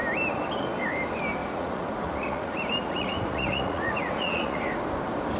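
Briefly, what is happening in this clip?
A small bird chirping in a string of quick rising and falling notes over a steady rushing rumble of wind and the distant engines of a jet airliner on final approach.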